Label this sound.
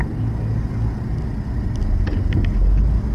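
knife on chopping board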